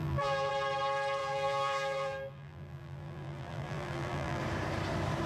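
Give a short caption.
Multi-chime air horn of a BNSF EMD SD75 diesel locomotive blowing a series of blasts.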